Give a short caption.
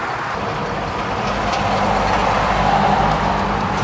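Road noise from a moving car heard inside the cabin.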